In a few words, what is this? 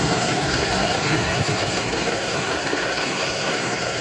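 model locomotive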